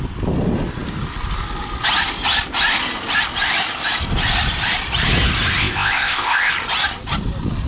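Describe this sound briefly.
Arrma Limitless RC speed-run car passing at high speed on asphalt, its brushless motor and drivetrain giving a loud, jet-like whistling whine that swells and fades over several runs. The owner puts the whistle down to the gears at the wheel end.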